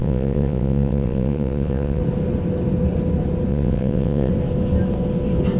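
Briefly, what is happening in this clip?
Bombardier Talent 2 (DB class 442) electric multiple unit heard from inside the passenger compartment as it pulls away and gathers speed.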